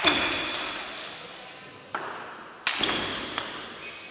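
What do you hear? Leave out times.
Table tennis rally.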